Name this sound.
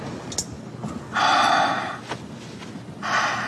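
breathing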